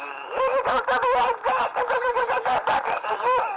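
A voice over a CB radio's speaker making wavering, wordless vocal noises that rise and fall in pitch, after a brief steady tone at the very start.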